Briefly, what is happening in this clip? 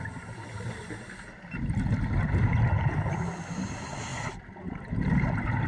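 Scuba diver breathing through a regulator underwater.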